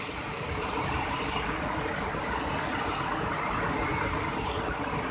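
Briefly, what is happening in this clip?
Floodwater rushing out through a dam's open spillway gates and churning below: a steady, unbroken roar of water.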